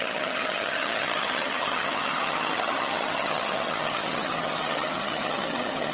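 A Kenworth semi-truck's diesel engine running as the truck drives through floodwater, with a steady rush of spraying water. It cuts in suddenly.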